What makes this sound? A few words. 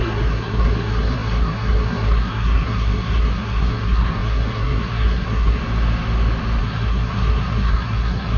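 boat engine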